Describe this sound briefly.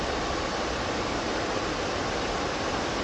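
Water falling steadily over a curved dam spillway and splashing onto rocks in the churning pool below: an even, unbroken rush.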